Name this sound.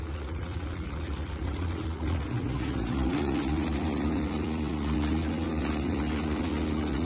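tractor engine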